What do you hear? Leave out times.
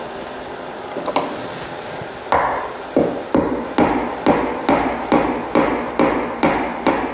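Hammer driving decorative upholstery tacks through braided trim into an oak chair frame.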